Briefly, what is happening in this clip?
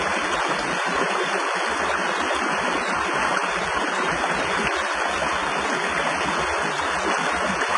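Shallow stream water running steadily.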